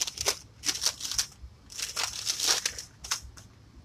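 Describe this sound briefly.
Paper takeout bag and food wrappers rustling and crinkling as they are handled, in quick irregular bursts.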